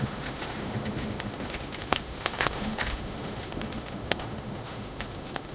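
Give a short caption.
Small open wood fire crackling steadily, with scattered sharp pops.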